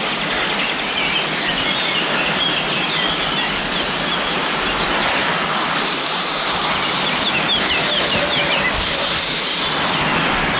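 Small birds chirping in short, scattered calls over a steady outdoor background hiss, with two louder high hissing bursts of about a second each around the middle.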